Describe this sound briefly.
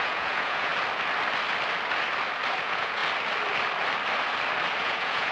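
Studio audience applauding, a steady, dense clapping that holds at one level throughout.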